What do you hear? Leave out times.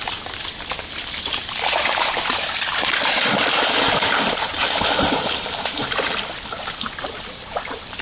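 Dogs wading and swimming through shallow floodwater, splashing and sloshing in three louder spells with quieter trickling and dripping between them.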